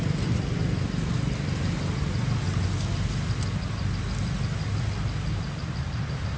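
Outdoor ambience: a steady low rumble, with an insect chirping in a faint, even, high-pitched pulse throughout.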